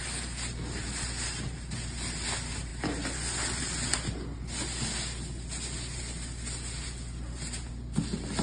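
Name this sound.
plastic bag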